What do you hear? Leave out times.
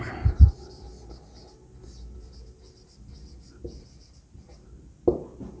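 Marker pen writing on a whiteboard: a run of short, faint scratchy squeaks as the letters are drawn.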